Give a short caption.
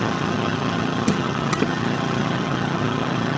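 Softball batting practice.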